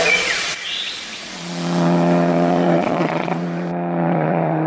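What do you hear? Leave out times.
A car engine revving in two swells.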